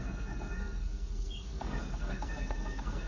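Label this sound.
steam crane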